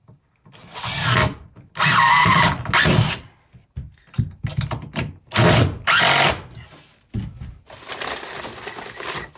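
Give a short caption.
Cordless drill driving screws into wood in four short runs, the last one much quieter.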